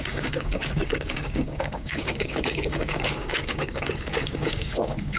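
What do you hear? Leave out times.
Close-miked eating: a person chewing and crunching mouthfuls of food, with irregular wet smacks and sharp clicks throughout.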